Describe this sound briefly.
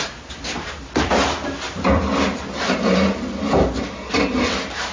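A large rug dragged and smoothed over a hard floor, rustling and rubbing, with footsteps in slippers and scattered soft knocks of furniture being handled.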